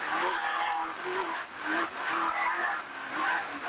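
Desert race truck's engine heard from inside the cab, running hard at high revs, its pitch dipping and climbing again about once a second as the throttle comes off and back on, over loud road and wind noise.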